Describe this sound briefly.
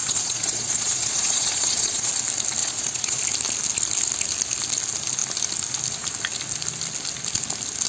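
Green bean patties in egg batter sizzling in hot oil in a frying pan.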